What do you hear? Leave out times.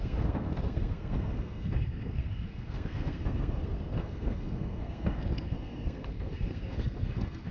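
Wind buffeting the microphone of a camera on a downhill mountain bike at speed, over a steady rumble of knobby tyres on a dirt trail. The bike rattles and knocks over bumps all through.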